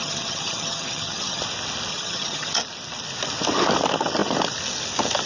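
A steady hiss like falling water, with a sharp click nearly two and a half seconds in and then a couple of seconds of close crackling and rustling handling noise on the phone's microphone.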